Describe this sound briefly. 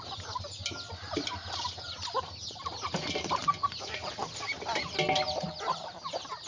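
Chickens clucking around a feeding basin, over a constant fast, high-pitched chirping, with many short clicks scattered through.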